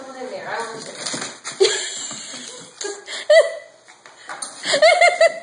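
A woman laughing in short bursts, with light taps and patter of a small dog's feet on a hardwood floor.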